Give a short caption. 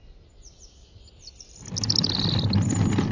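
Birds chirping at intervals over the steady hum of a miniature cement mixer's small electric motor, which runs in several stretches. In the loudest stretches a gritty rushing noise joins the hum.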